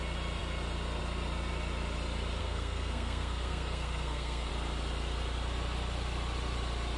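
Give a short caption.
Wood-Mizer LT40 portable band sawmill sawing a white pine log: a steady engine drone with the hiss of the band blade cutting.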